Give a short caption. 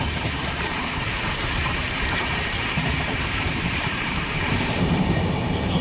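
Passenger train running at speed, heard from aboard.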